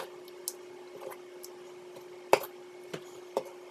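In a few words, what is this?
fork on plate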